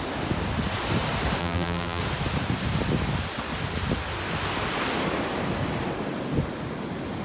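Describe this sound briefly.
Ocean surf breaking and washing up a sandy beach in a continuous rushing hiss, with wind buffeting the microphone as a low rumble.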